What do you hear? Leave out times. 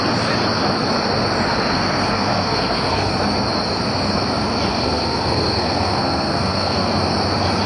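Steady high trilling of an insect chorus.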